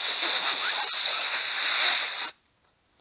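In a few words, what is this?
air blow gun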